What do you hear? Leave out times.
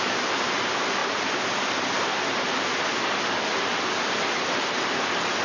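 Steady, even rush of running water that never changes in level.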